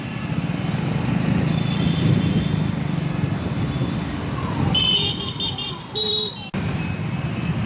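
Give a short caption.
Busy city road traffic: a steady mix of motorcycle, auto-rickshaw and car engines.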